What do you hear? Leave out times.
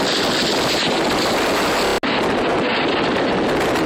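Wind rushing over the microphone through an open car window, with the car's tyres hissing and splashing through flood water on the road.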